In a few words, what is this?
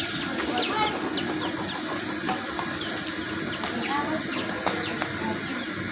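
birds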